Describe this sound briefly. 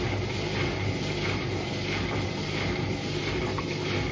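Indesit IWDD7143 washer dryer running its cotton tumble-dry programme: the drum turning with a steady low hum that swells and dips unevenly.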